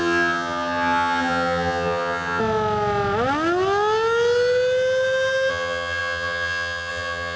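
Federal Signal Model 2 electromechanical warning siren sounding the attack signal, a rising and falling wail. Its pitch slides slowly down for about three and a half seconds, then climbs back quickly and holds steady at the top.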